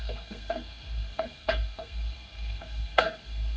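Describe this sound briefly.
A spoon knocking and scraping against a metal cooking pot as chopped sukuma wiki greens are stirred: irregular light clicks, each with a short ring from the pot.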